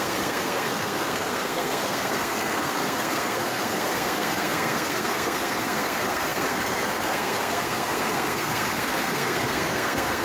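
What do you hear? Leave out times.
Floodwater rushing and churning across a road and around tree trunks, a steady, unbroken rush of water.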